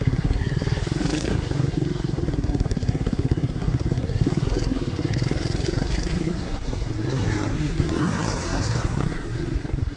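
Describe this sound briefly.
Dirt bike engine running under the rider, revving up and down repeatedly as the throttle is opened and closed.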